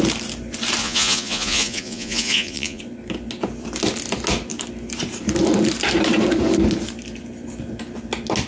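A plastic bag crinkling as caster wheels are handled, at the start and again about six seconds in, with several sharp clicks and knocks as the wheels' stems are pushed into the sockets of a plastic cart.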